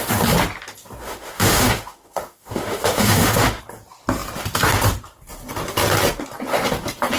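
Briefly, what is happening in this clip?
A dog tearing and chewing a cardboard box and the paper packed inside it, in irregular bursts of ripping and crunching with short pauses.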